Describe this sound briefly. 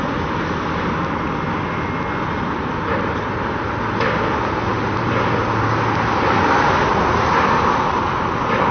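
Road traffic passing.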